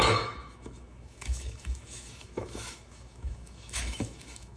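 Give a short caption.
Chef's knife cutting a red onion on a wooden cutting board: irregular crisp slices and knife knocks on the board.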